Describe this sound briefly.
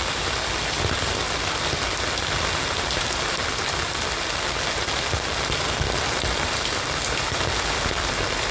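Steady rain falling on wet pavement, with many close, sharp drop ticks on an umbrella canopy overhead.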